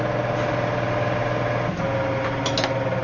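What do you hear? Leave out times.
A motor or engine running steadily.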